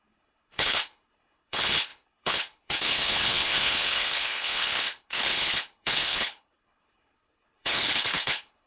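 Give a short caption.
High-voltage arc from a ZVS-driven flyback transformer with a capacitor attached, crackling in loud, irregular bursts.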